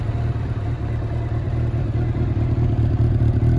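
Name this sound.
motorcycle engine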